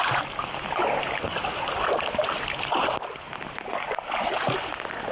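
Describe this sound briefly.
Water splashing and sloshing irregularly around a raft moving on a river, in uneven surges with a few sharp knocks.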